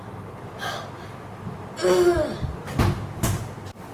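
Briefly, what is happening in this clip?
Short gasps and a voiced grunt from a person hit in the chest by a thrown basketball.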